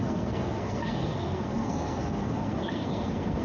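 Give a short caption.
Small songbirds calling with short, high chips and a few brief twittering phrases, over a steady low background rumble.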